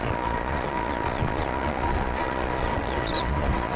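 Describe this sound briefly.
Jet engines of a Boeing 777-300ER (GE90s) whining with a single steady tone that creeps slightly up in pitch as the sound slowly grows louder. Gusty wind buffets the microphone underneath.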